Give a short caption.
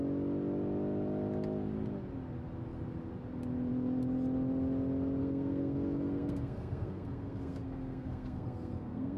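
BMW X5 G05 engine heard from inside the cabin, accelerating hard in manual mode. The engine note climbs in pitch and drops back several times as the gearbox shifts up through the gears.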